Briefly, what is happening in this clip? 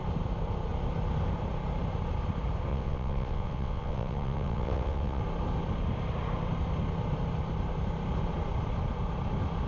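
97cc motorbike engine running steadily while riding, a constant low drone with rushing noise over it, with no change in speed.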